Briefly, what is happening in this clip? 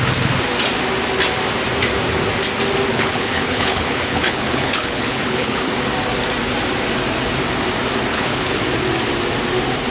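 Steady rain falling on pavement: an even hiss with scattered drips.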